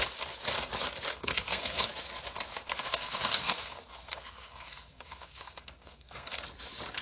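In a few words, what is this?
paper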